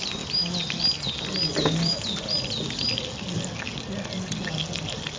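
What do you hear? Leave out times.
Wood fire crackling with scattered sharp pops.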